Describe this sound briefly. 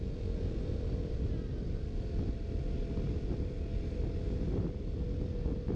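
KTM Duke motorcycle engine running at a steady pitch, heard through wind buffeting a helmet- or bike-mounted action camera's cased microphone.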